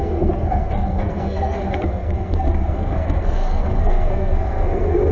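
A small vehicle travelling along a path: a steady low rumble of the ride and wheels, with a faint steady motor whine over it.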